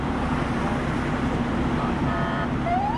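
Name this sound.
police siren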